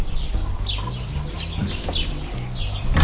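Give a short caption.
Birds chirping over and over in short, quick downward-sliding calls.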